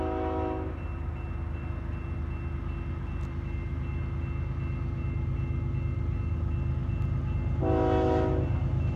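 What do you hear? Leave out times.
Canadian Pacific diesel locomotive's air horn sounding for a grade crossing.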